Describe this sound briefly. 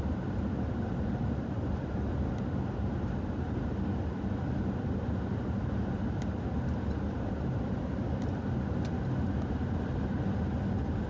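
A motor vehicle driving at steady speed: a constant low engine drone with road rumble, unchanging throughout.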